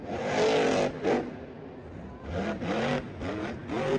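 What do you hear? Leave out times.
El Toro Loco monster truck's supercharged V8 engine revving hard again and again, its pitch climbing and falling with the throttle, with several loud full-throttle bursts.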